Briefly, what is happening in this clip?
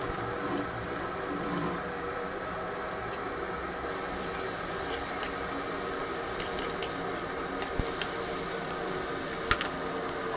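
Omena (small dried sardines) with tomatoes and onions sizzling as they fry in a non-stick pan. A metal spoon stirs them and now and then clicks and scrapes against the pan.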